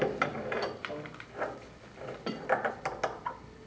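Open-end wrench clinking against the metal seat of a control valve's trim as the seat is loosened and unscrewed: a series of short, sharp metallic clinks and taps.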